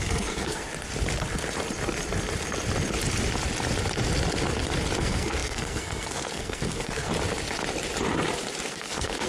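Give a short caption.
Mountain bike riding down a rocky forest trail: tyres rolling and crunching over dirt, leaves and loose stones, with many sharp knocks and rattles from the bike as it hits rocks, over a steady rushing noise.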